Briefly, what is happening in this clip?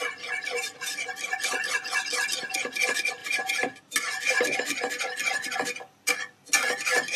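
Wire whisk rapidly scraping and clicking against a nonstick pan as butter is whisked into a reduction to build the emulsion for a butter sauce.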